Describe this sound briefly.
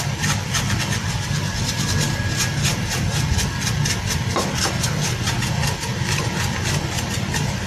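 Small paintbrush scrubbing dust off a router's circuit board: a run of faint, quick bristle strokes.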